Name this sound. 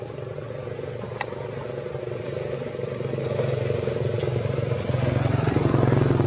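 vehicle engine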